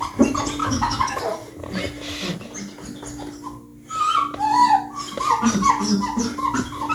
Sound effects > Objects / House appliances
OBJHsehld-Samsung Galaxy Smartphone Window, Mirror, Wiping Squeaks Nicholas Judy TDC
Window or mirror wiping squeaks.
foley, mirror, window, wipe, Phone-recording